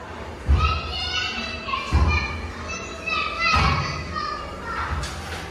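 Children's voices shouting and calling as they play, with three dull thumps about a half, two, and three and a half seconds in.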